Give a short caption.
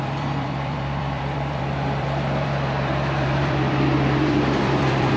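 Solis 26 HST compact tractor's diesel engine running while pushing snow with its front blade.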